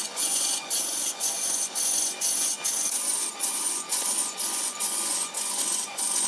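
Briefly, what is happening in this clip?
Wood lathe turning a large wooden blank while a hand-held gouge cuts into it: a continuous rasping of the tool on the spinning wood over a steady whine.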